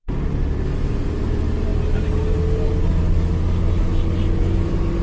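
Moving bus heard from inside the passenger cabin: engine and road noise as a steady low drone with a faint held whine.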